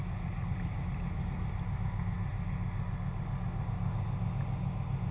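Steady low machinery hum recorded underwater beside a ship's hull and propeller, with an even rushing noise over it.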